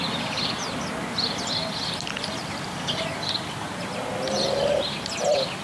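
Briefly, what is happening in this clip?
A dove cooing.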